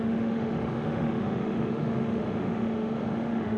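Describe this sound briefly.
Versatile articulated four-wheel-drive tractor's Cummins diesel engine running steadily with a strong even hum.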